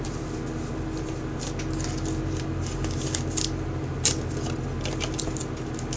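Light, scattered clicks and rustles of a trading card being handled and fitted into a rigid clear plastic toploader, with one sharper click about four seconds in.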